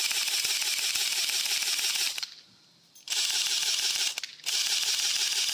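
Pulse M74DP battery-powered airsoft carbine firing on fully automatic in a fast, even mechanical rattle. It fires in three bursts with short pauses between, its four AA batteries running low.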